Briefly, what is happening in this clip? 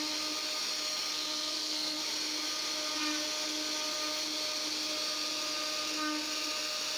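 A mini CNC router's 500 W spindle runs at a steady high whine while its D4 R1 bit finish-mills a carved wood relief.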